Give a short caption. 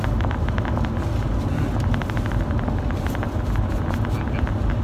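Steady road and engine noise inside a moving car's cabin, with scattered small clicks throughout.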